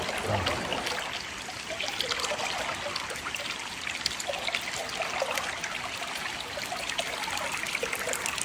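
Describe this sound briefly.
Shallow creek water trickling and babbling over rocks, a soft steady rush.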